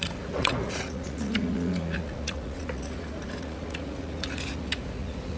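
Scattered light clicks and crackles, as of scaly rattan fruit being handled and picked over, with a short faint low voice sound about one and a half seconds in.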